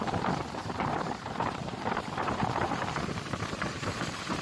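Wind rushing at a moving car on a wet road, with road noise and irregular gusts buffeting the microphone.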